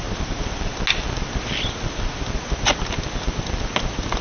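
Thin plastic water bottle clicking and crackling as it is blown into and handled: one sharp click about a second in, then two fainter ones.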